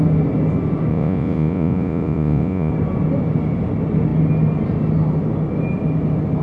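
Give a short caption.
Heavy diesel dump trucks and service vehicles running past on an airport apron.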